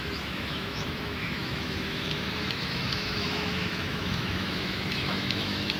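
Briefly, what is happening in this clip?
Outdoor ambience with a steady low hum from a distant motor, and a few faint short high ticks.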